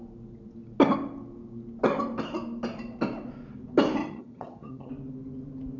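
A man coughing in rough, harsh fits: one cough about a second in, a quick run of four coughs from about two seconds, and two more a little after four seconds, over a steady low droning tone.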